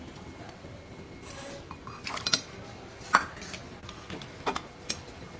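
Several sharp clinks and taps of kitchenware being handled: a steel bowl of soaked cashews and melon seeds, and a glass mixer-grinder jar whose lid is being clipped on. The loudest tap comes a little past halfway.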